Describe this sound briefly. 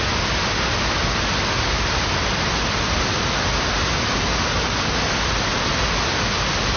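Waterfall water rushing in a steady, even noise.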